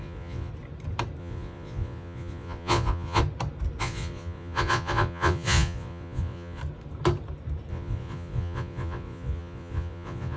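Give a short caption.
Irregular small metallic clicks and taps of a screwdriver driving the heat sink screws into a desktop PC's metal chassis, with the fan assembly being handled.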